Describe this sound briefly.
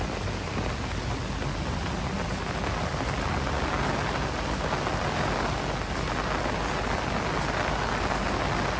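Heavy rain falling steadily, a dense even hiss of drops on hard surfaces.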